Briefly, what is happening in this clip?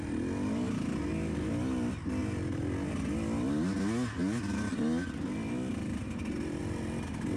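Yamaha YZ125X two-stroke single-cylinder dirt bike engine, revved up and down again and again under the rider's throttle, with occasional short knocks.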